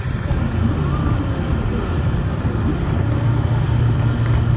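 Steam traction engine working hard as its driving wheels slip while it tries to climb onto a low-loader ramp, giving a steady low rumble.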